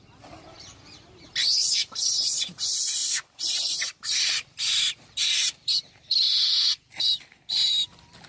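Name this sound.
monkey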